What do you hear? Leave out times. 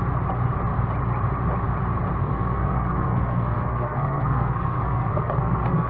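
Steady hiss and hum from a nest-box camera microphone.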